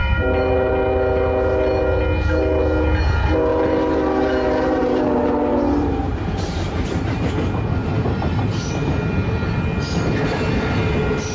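Diesel freight locomotive's air horn sounding a multi-tone chord in blasts: long, short, then long, ending about six seconds in. This finishes the long-long-short-long grade-crossing signal. Then a double-stack container train rolls past, its wheels clicking over the rail joints with a faint steady squeal.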